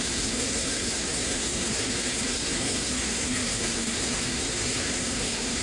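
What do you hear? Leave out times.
Tilapia fillets sizzling steadily on a hot George Foreman contact grill, an even hiss with a low steady hum underneath.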